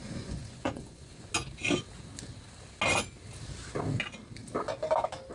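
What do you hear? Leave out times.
Sparse light clinks and knocks of a plastic cup, baby bottle and small metal bowl being handled.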